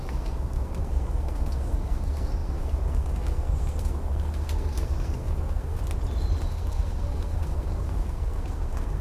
Morasko Nature Reserve - small dam
morning ambience in the forest on a damp autumn morning. water drops falling off the leaves into dried, muddy stream. (roland r-07)
wielkopolskie, Polska, 27 September